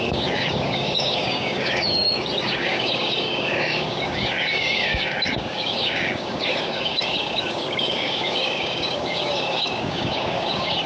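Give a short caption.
Birds chirping and twittering almost continuously, many short high calls and trills over a steady outdoor background noise, with a few sharp clicks.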